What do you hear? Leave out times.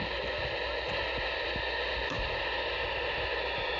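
Radio Shack Pro-95 handheld scanner's speaker giving out steady static hiss. A few light clicks from the scanner's antenna connector being handled.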